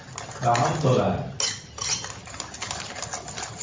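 A hand mixing vegetable pancake batter in a ceramic bowl, with quick light clicks and clinks against the bowl, several a second. A voice speaks briefly about a second in.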